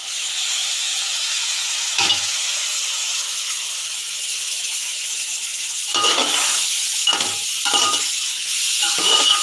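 A green coriander–mint paste with onion, ginger and garlic sizzles steadily in hot oil and ghee in a metal pot as the masala is sautéed for biryani. There is one knock about two seconds in. From about six seconds a slotted steel ladle scrapes and stirs against the pot in repeated strokes.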